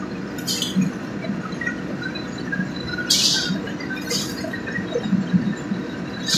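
A wok of simmering sauce with snails bubbling on the burner, with about five short hisses as the ladle stirs and scoops the hot liquid, over a steady low rumble.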